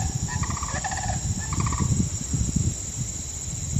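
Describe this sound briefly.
Sandhill crane calling.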